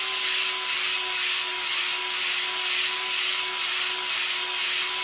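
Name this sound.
sander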